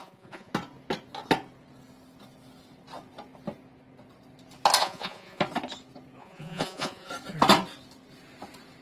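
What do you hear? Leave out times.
Metal parts of a kerosene heater clinking and clattering as they are handled and fitted back together: irregular light clicks and knocks.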